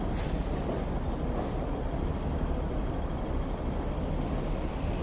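Steady city street traffic noise: road vehicles and trams running past with a continuous low rumble.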